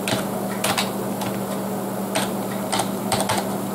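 Computer keyboard keys being pressed in scattered, irregular clicks, as when typing a search, over a steady low hum.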